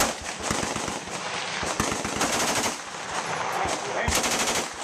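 Full-automatic gunfire from machine guns on a shared firing line: short bursts and scattered single shots, with the densest burst a little after four seconds in.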